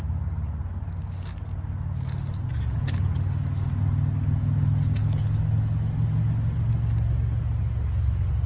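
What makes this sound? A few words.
vehicle engine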